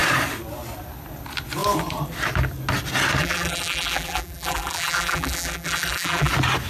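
Hands handling a homemade electric detonator box, its cord and alligator clips on a tabletop: a series of short rubbing noises with a few sharp clicks.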